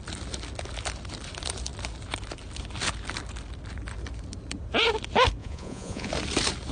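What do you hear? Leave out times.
Footsteps and rustling through tall grass and weeds, with many short crackles of stems brushing clothing and the camera being handled.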